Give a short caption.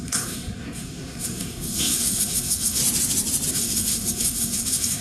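Salt being dispensed from a small salt container over a crockpot.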